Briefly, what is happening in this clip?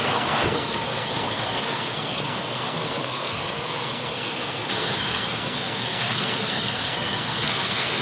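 Tap water running steadily into a stainless steel sink over noodles being rinsed by hand.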